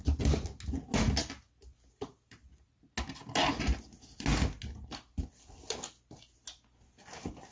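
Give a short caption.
Cardboard box being handled and pulled open while ties at its base are undone: irregular scrapes, rustling and knocks.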